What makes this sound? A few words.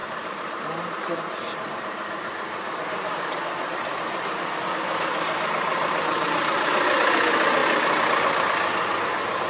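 tractor engine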